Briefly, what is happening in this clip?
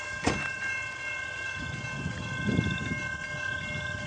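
Railroad crossing bells ringing steadily while an approaching train's rumble grows louder.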